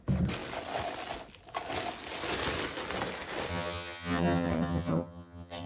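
Clear plastic packaging bag crinkling and rustling as a small black coffee maker is pulled out of it and handled, with a few light knocks near the end.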